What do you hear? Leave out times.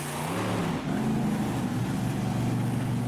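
Monster truck engines revving hard, rising and falling in pitch.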